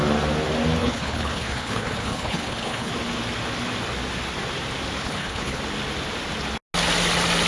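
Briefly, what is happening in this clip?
Water splashing from a small pond fountain.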